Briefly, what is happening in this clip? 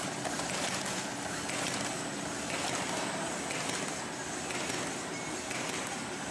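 HTH-120G automatic horizontal cartoning machine running, with a steady clatter of many sharp mechanical clacks over a constant high-pitched whine.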